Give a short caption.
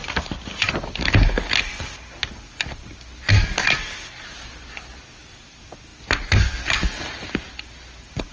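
Desk stapler being pressed again and again.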